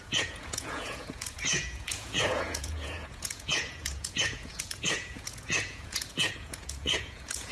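A man breathing out sharply with each push-up, in a quick, even rhythm of about one breath every 0.7 s.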